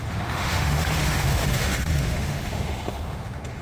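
2022 Ford Bronco with a 2.7-litre twin-turbo V6 and 35-inch mud tyres driving past on a gravel road: low engine rumble and tyre noise on the gravel growing to a peak about one and a half seconds in, then fading as it moves away.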